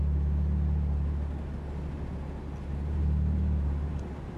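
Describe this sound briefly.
Car engine and road noise heard from inside the cabin while driving.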